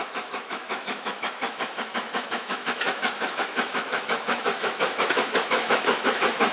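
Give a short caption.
LMS Black Five 4-6-0 steam locomotive 45231 working a train, its exhaust beating in a steady rhythm and growing louder as it approaches.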